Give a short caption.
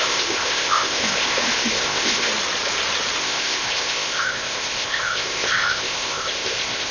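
Outdoor aviary ambience.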